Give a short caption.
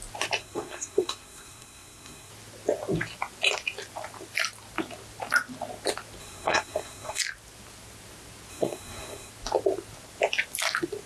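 Close-miked eating of an ice cream cake topped with chocolate balls: irregular chewing and crunching with small wet smacks and crackles, over a faint steady low hum.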